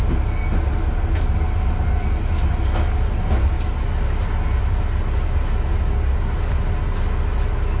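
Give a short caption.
Kishu Railway KR301 single-car diesel railcar rumbling along at a slow crawl, its engine and running gear giving a steady low drone.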